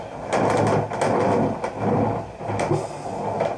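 A hand-held rib scraping and smoothing the inside wall of a soft, hand-built clay pot, in a series of short uneven strokes with a couple of sharp ticks.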